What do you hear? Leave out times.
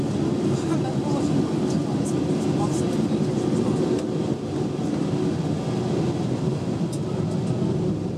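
Cabin noise inside an Airbus A320-232 taxiing with its IAE V2500 engines at idle: a steady low hum with a faint thin whine.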